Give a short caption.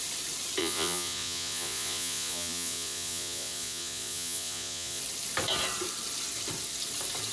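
Calamari rings deep-frying in hot oil in a large stainless steel pot, a steady sizzle, with a perforated metal skimmer stirring through the oil and clinking against the pot a few times.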